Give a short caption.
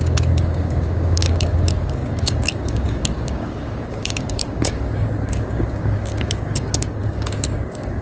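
Butterfly knife (balisong) being spun through rollovers in the hand: its handles and pivot click and clink in quick, irregular taps.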